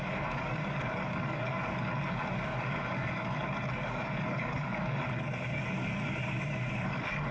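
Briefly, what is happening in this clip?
Motorcycle ridden at a steady speed: the engine's even drone mixed with wind rushing over the action camera.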